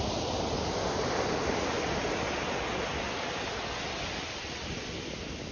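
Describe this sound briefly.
Ocean surf breaking on a sandy beach.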